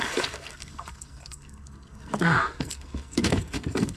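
Red (sockeye) salmon splashing at the surface as it is hauled to the kayak by hand, then flopping on the kayak's plastic deck in a run of loud thumps and knocks over the last two seconds or so.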